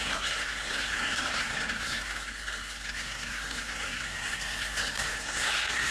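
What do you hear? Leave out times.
Battery-powered plastic toy race track running, its motor and gears giving a steady ratcheting clatter as a small plastic toy car laps the track.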